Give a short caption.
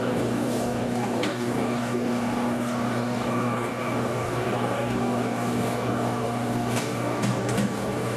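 Electric pasta-cutting machine running steadily with a motor hum and a thin whine, cutting a sheet of dough into long ribbons on its conveyor, with a couple of light clicks.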